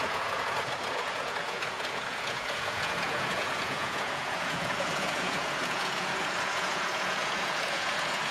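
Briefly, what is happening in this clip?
Model railway train running along the track.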